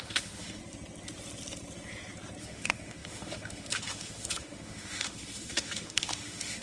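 Hands squelching and digging through thick wet mud, with sharp wet clicks scattered throughout, over a steady low machine drone.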